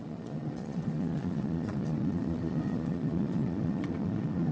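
Airbus A380 engines and airframe heard from inside the passenger cabin as the aircraft moves on the runway. It is a deep, even rumble that grows louder over the first second and then holds steady, the sound of thrust coming up for the takeoff roll.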